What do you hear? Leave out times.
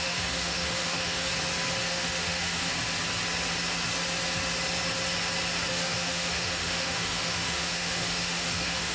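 Laser cutter's exhaust fans and air-assist pump running steadily: a constant rush of air with a low hum and faint steady high tones, while the diode laser cuts through MDF.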